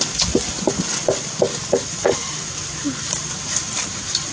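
A quick run of about eight sharp knocks in two and a half seconds, each a short hard tap, followed by a few fainter ticks.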